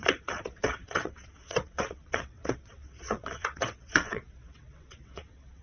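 A deck of tarot cards being shuffled by hand: a faint, quick run of card slaps, about four or five a second, that stops about four seconds in.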